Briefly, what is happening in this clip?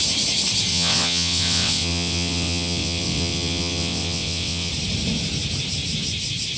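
Steady, fast-pulsing insect chirring, high-pitched and continuous, over a soft low rustle.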